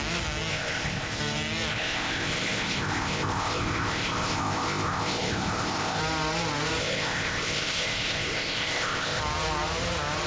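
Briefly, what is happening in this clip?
Dirt bike engines revving hard, their pitch rising and falling quickly and constantly as riders work their way up a rough forest trail.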